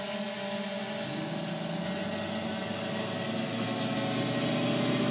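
Autel X-Star Premium quadcopter hovering: a steady hum of its four motors and propellers with several held tones, growing a little louder in the second half.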